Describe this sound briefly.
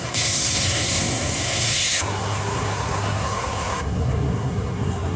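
Air hissing out of an off-road tyre's valve stem as the tyre is aired down for the trail.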